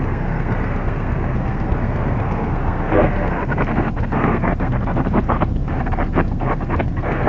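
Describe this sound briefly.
Wind buffeting an outdoor microphone.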